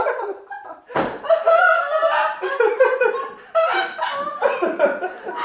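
People laughing and chuckling, with a single thump about a second in.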